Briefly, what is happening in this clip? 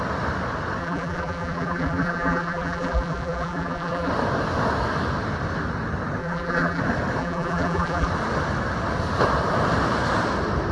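Surf breaking over rock ledges and washing up onto the sand in a steady rush.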